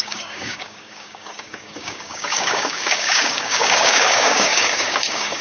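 Water splashing and streaming off a hoop net as it is hauled out of the river over the side of a boat. It is quieter at first and swells about two seconds in into a dense rush of splashing and dripping.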